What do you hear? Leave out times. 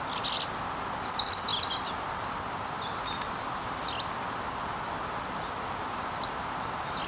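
Steady outdoor background noise with small birds chirping on and off in short, high calls.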